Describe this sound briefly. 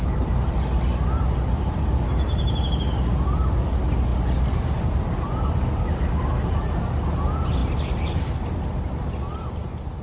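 Outdoor pond ambience.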